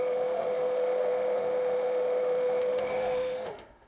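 Handheld hot-air dryer blowing on freshly painted acrylic, a steady whir with a steady hum. It switches off a little before the end, and its tone falls away as the motor winds down.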